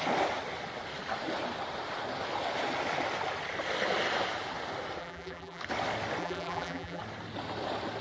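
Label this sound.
waves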